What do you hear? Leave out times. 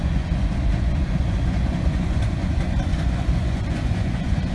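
Covered hopper and tank cars of a manifest freight train rolling past, a steady noise of steel wheels on the rails.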